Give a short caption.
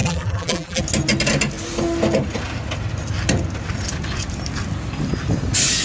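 Heavy truck diesel engines working under load. First come scattered clicks and rattles as a truck creeps along with a huge stone block. After two abrupt cuts, a dump truck stuck in mud runs its engine loud and deep, the pitch rising and falling as it revs.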